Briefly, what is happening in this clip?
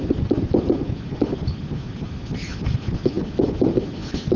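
Pen tip tapping and clicking against an interactive whiteboard while writing.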